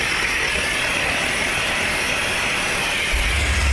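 Steam car-wash machine's wand jetting steam in a steady hiss; a low hum comes in about three seconds in.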